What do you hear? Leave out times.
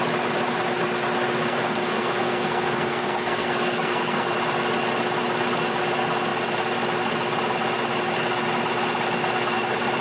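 Metal lathe running under power while a boring bar bores out a stator: a steady mechanical hum and whine of motor and gearing.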